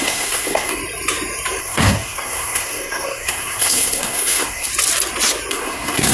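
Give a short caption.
Handling noise from a phone rubbing against clothing: rustling with scattered clicks and knocks.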